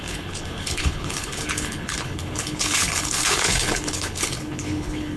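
Plastic trading-card pack wrapper crinkling as gloved hands handle and open it, a run of short crackles that grows loudest about two-thirds of the way in.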